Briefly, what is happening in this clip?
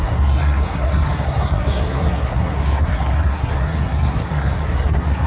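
A horse cantering on a sand arena, its hoofbeats dull and muffled under a steady low rumble.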